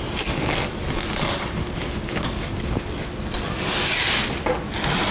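Large chef's knife cutting lengthwise through a whole pineapple's rind and flesh. A few short cutting strokes about a second apart, then a longer one about three and a half seconds in.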